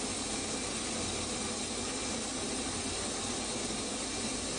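Steady rushing hiss of roasted coffee beans pouring down a steel chute into a plastic crate.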